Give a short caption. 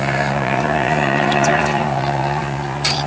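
Small electric ballast pump in an RC submarine's watertight cylinder running with a steady, constant-pitched hum as it forces water into the ballast tank.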